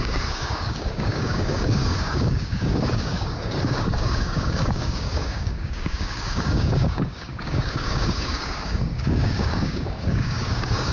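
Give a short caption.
Wind buffeting a helmet- or body-mounted action camera's microphone during a fast ski descent.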